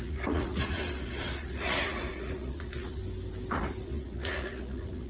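Yeast dough being kneaded by hand on a kitchen counter: a few soft, irregular thumps and pushes, the loudest about half a second in, over a faint steady hum.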